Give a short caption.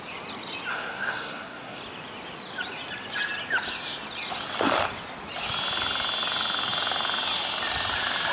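Birds chirping over a light outdoor hiss.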